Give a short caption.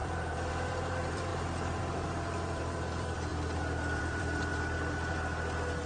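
Compact tractor engine running steadily under load while pulling a disc harrow through tall grass. Its deep, steady hum has a fainter whine above it that wavers a little in pitch.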